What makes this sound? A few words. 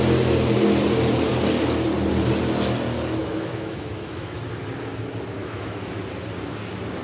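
race cars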